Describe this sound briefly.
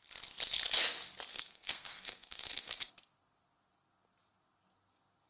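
Foil wrapper of a Panini Contenders football card pack being torn open and crinkled.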